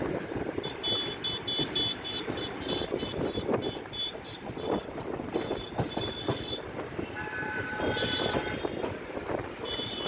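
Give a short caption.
Train running on the rails: a steady rumble with the wheels clattering over joints, and short high-pitched squeals coming again and again.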